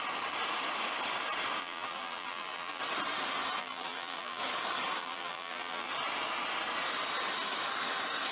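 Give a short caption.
MAPP gas blowtorch burning with a steady hiss, its flame held on a seized carburettor top to heat it loose.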